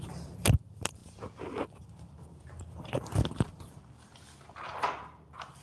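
Rustling and about four sharp knocks of a clip-on microphone being unclipped and handled, with a softer rustle about four and a half seconds in.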